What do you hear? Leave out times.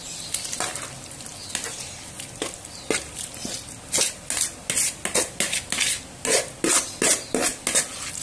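Metal spoon tapping and scraping against a plastic basin as chopped limus fruit is pushed off into a pot of water, with soft plops and splashes.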